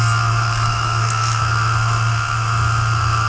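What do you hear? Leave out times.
Loader engine idling, heard from inside the cab as a steady, unchanging low hum with a faint high-pitched whine over it.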